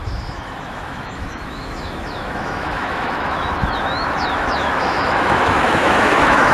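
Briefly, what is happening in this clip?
Jet engines of a LATAM Airbus A320-family airliner on its takeoff run.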